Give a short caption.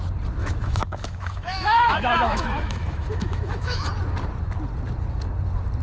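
Steady low rumble of wind and movement on a body-worn GoPro microphone, with two brief distant shouts from players and a few sharp clicks.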